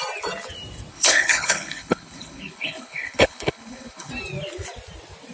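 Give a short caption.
Spoon stirring and scraping in a bowl, clinking against the sides in a series of short knocks.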